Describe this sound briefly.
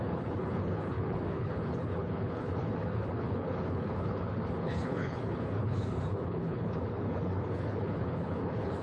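Steady road and engine noise inside a moving car's cabin.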